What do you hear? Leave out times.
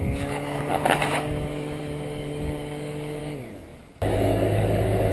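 Small quadcopter's electric motors and propellers whirring at a steady pitch while it sits landed in the grass.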